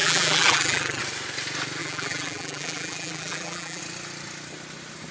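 A motor engine hums steadily in the background and slowly fades. A short rustling noise comes at the start.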